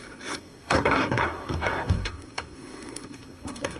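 Handling noise of a small charger circuit board with a multimeter lead clipped to it being turned over by hand: a few small clicks and taps, the loudest a sharp knock about a second in, followed by a brief rustle.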